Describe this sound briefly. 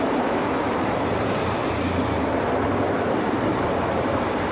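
Steady traffic noise from a line of support cars driving past on a wet road: engines and tyre hiss running on without a break.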